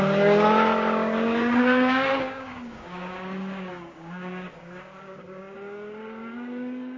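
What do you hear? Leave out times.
Rally car engine revving hard, its pitch rising and falling over and over, with tyres spinning and skidding on snow.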